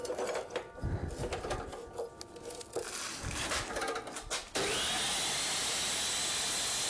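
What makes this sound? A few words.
chop saw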